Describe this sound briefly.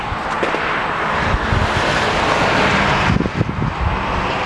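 A passing vehicle.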